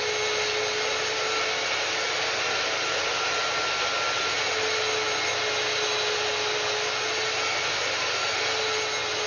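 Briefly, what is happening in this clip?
Table saw running and cutting a board pushed through on a crosscut sled.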